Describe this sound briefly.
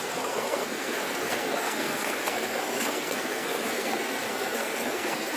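Shallow, rocky stream running steadily, with light splashing as clothes are washed and rinsed by hand in the water.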